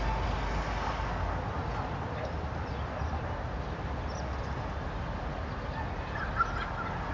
evening city ambience from the highest point in the city